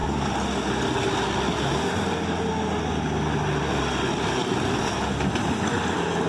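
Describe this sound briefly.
2019 Bobcat T450 compact track loader's diesel engine running as the machine works and drives, its pitch rising and falling with the load.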